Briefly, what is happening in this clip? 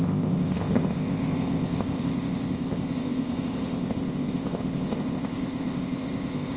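Aprilia RS660's parallel-twin engine through a Mivv Delta Race exhaust, running at low road speed under light throttle.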